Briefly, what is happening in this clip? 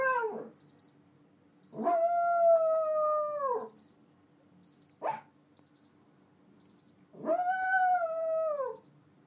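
A small white dog howling along to a beeping alarm clock.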